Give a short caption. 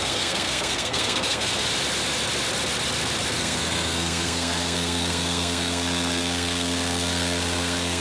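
Sopwith Pup's rotary engine running after a start, propeller turning, loud and steady.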